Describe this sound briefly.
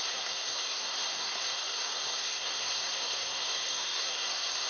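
Metabo brushless SDS Max rotary hammer drilling a concrete block with a Diteq C34 dry core bit, with the Metabo ASR dust extractor vacuum switching on with the trigger and running alongside through the dust shroud.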